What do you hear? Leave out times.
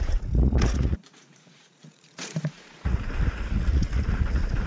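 Mountain bike ridden fast down a rough dirt trail: wind buffeting the microphone over the rumble and rattle of tyres and suspension on roots and rocks.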